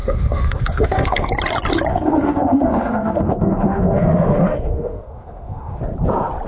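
Gurgling, bubbling water as a free diver rises and breaks the surface, with a wavering tone that falls in pitch over a couple of seconds. It gives way to quieter sloshing water at the surface about four and a half seconds in.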